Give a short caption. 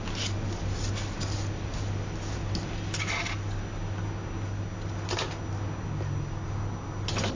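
Kitchen knife cutting vegetables on a plastic cutting board: about a dozen scattered, irregular taps and clicks with quiet stretches between.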